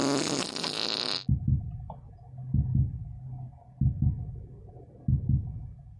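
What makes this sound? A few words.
heartbeat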